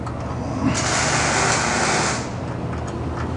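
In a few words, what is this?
hiss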